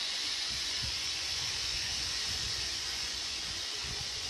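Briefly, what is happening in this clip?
BR Standard Class 9F 2-10-0 steam locomotive 92203 standing with steam hissing loudly and steadily.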